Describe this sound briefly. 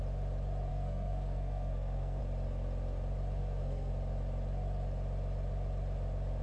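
2016 BMW F80 M3's S55 twin-turbo inline-six idling steadily during warm-up after a cold start, breathing through catless downpipes and an Active Autowerke equal-length resonated mid pipe.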